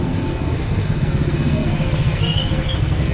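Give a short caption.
A motor vehicle's engine, likely a motorcycle, running close by as a low pulsing rumble that slowly grows louder.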